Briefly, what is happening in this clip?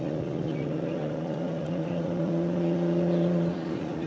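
A car's engine and road noise heard from inside the cabin while driving. There is a steady hum that builds a little louder.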